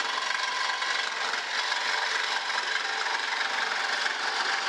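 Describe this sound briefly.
Electric bench saw cutting through a sheet, running steadily with a whine.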